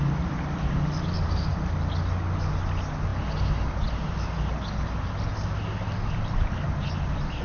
Pont du Lit du Roi, via rhôna, Massignieu-de-Rives, France - hirondelles
Via Rhôna sous le pont du Lit du Roi. Quelques bruissements des eaux du Rhône et les hirondelles en chasse.
21 July 2021, 17:10